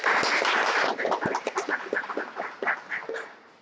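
Audience applause: a burst of clapping that is loudest at the start and dies away over about three seconds.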